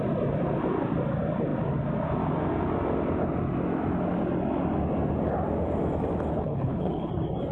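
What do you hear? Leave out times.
Steady rumble of wind and road noise on the microphone of a moving motor scooter, with the scooter's engine running underneath.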